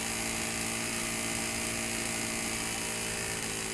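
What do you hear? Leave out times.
Small petrol engine driving a wooden propeller on a homemade rig, during a static propeller test.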